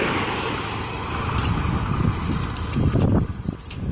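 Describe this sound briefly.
Class 460 electric multiple unit passing close by at speed: a loud, steady rush of wheels on rails and moving air.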